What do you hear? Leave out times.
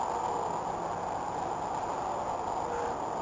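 Steady outdoor rushing noise, like distant traffic.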